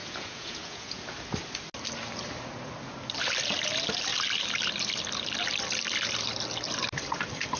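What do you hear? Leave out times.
Water being poured while rice is washed in a bowl.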